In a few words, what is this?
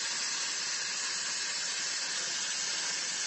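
plasma cutter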